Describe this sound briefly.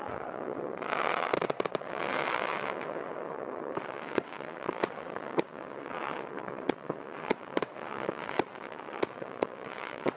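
Aerial fireworks going off: many sharp bangs one after another over a steady crackle.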